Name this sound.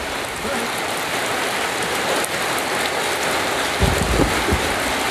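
rain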